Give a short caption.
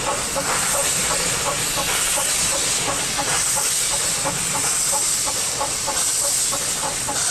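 A 12-inch gauge 0-4-2 tank steam locomotive.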